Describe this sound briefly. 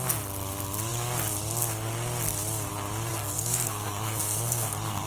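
KAAZ URP260AL-TB26 brush cutter's 25cc two-stroke engine running at cutting speed.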